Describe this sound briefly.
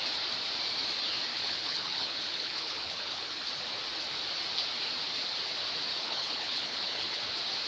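Heavy rain falling steadily, heard from under a corrugated metal roof.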